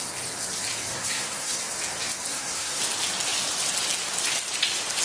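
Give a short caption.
Hail falling hard onto paving and lawn, a dense hiss of many small ice impacts.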